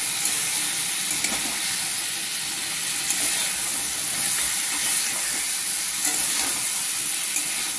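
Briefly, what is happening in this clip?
Fish head and spiced masala sizzling and frying over high heat in a metal kadai as the liquid cooks down, with a spatula stirring and scraping through it and a few sharp knocks of the spatula on the pan.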